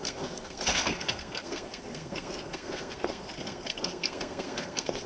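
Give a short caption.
Boat trailer's tongue jack being hand-cranked: a dense, steady run of rapid clicks and gear grinding as the jack is wound up until its foot clears the ground.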